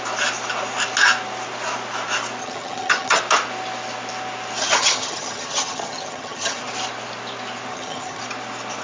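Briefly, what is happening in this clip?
Light taps and clatter of a metal muffin tin on a countertop as pastry rounds are pressed into its cups.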